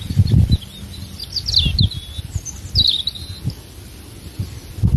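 Small birds chirping, two quick runs of short high calls in the middle, over irregular low gusts of wind buffeting the microphone, strongest near the start, about one and a half seconds in, and near the end.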